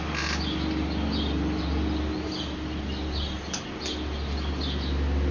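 Small birds chirping again and again over a low steady hum. A short rustle comes about half a second in, and two light clicks come near the middle as the motorcycle's throttle grip is handled.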